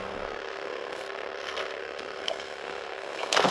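A hooked bass splashing at the water's surface beside the boat during the fight, one short loud splash near the end, with faint light water sounds before it.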